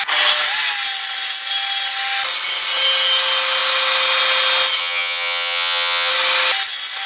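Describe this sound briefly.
Table saw running with a steady whine, cutting a groove across a wooden board.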